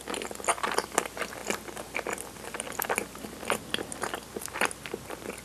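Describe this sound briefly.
Close-miked chewing of soft, sticky cinnamon-flavoured chigiri mochi: wet mouth sounds and many small clicks at an irregular pace.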